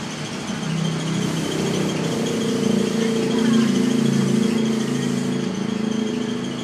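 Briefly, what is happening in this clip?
Compressed-air spray gun hissing steadily as it sprays white epoxy primer.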